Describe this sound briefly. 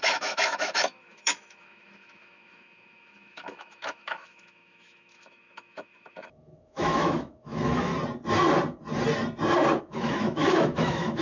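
Crosscut handsaw cutting through a small softwood board in quick, even strokes.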